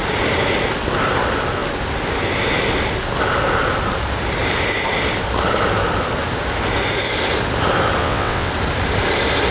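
A man breathing audibly through his nose, one soft breath about every two seconds.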